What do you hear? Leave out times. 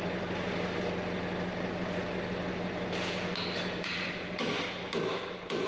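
Hand tools on steel under a John Deere 650H dozer: a few scattered metallic clinks of a wrench on a bolt.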